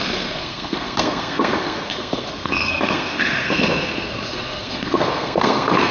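Tennis rally on an indoor court: rackets striking the ball and the ball bouncing, a string of sharp knocks with the loudest hit about five seconds in. A few brief high squeaks from tennis shoes on the court are heard in the middle.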